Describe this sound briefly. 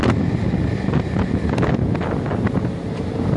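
Wind buffeting the microphone on a moving motorcycle at highway speed, mixed with the motorcycle's engine and passing traffic.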